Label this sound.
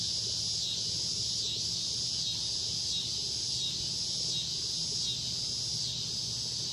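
cicada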